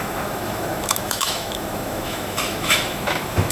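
Hard shell of a tandoor-roasted crab cracking as it is bitten open with the teeth: a few sharp cracks, the loudest a quick cluster about one and a half seconds in, with smaller ones near the end.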